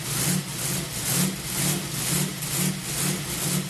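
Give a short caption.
1965 TVR Griffith racecar's Ford V8 running at a steady idle just after starting, heard close to its open carburettor intake, with a regular pulsing beat.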